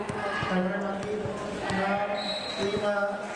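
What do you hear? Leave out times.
Basketball bouncing on a hard indoor court during play, in a large echoing hall, with players and onlookers calling out.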